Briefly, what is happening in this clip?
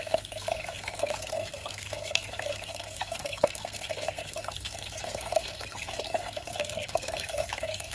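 Steady trickle of running water, even and unbroken, with a faint low hum underneath.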